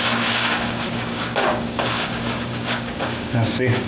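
Hands rubbing and pressing a small piece of sugar-cookie dough against a floured wooden tabletop, with one short knock about a second in.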